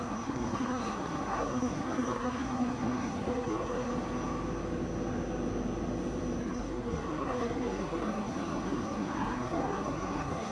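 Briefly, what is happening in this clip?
Blown-film plastic extrusion machine running: a steady machine drone with several held humming tones from its belt-driven electric drive and screw extruder.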